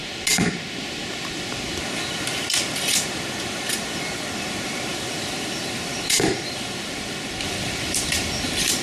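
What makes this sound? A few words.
crossbow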